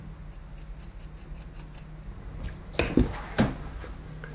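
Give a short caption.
Small metal clicks and scrapes of a screwdriver working apart the brass mechanism of a 1950s aircraft instrument.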